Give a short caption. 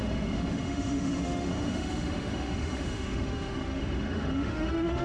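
Diesel-hauled container freight train approaching, its engine note slowly rising.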